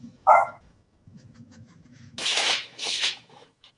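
A canvas board being slid and handled on a paper-covered table: two scraping rustles, each about half a second long, in the second half. About half a second in there is a brief sharp sound, about as loud as the rustles.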